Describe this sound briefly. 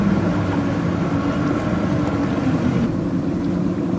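Boat engine running with a steady low drone.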